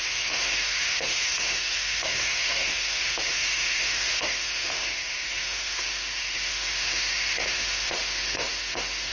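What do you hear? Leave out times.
Chopped tomatoes, onions and cashews sizzling in hot oil in a metal pan as they are sautéed until soft.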